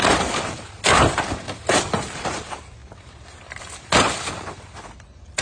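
A blade on a long bamboo pole chopping at a banana plant to cut down its flower: about five sharp, uneven chops, each followed by a brief rustle of leaves and stalk.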